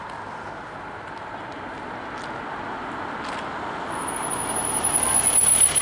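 A car approaching on the road, its engine and tyre noise growing steadily louder, then easing off abruptly near the end as it slows. A thin, steady high-pitched whine sounds over the last two seconds.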